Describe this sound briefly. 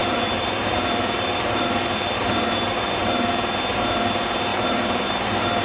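Krups stand mixer running steadily, its twin beaters whipping egg whites with cream of tartar: an even motor whine with a thin high tone on top.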